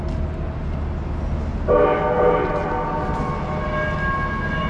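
A long horn chord of several steady notes starts suddenly about two seconds in and holds, over a low steady city rumble.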